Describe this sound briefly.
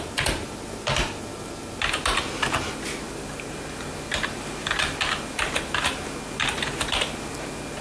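Typing on a computer keyboard: quick runs of keystrokes in short bursts, with brief pauses between them.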